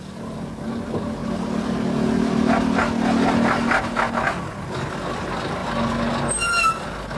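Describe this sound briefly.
Lorry pulling up.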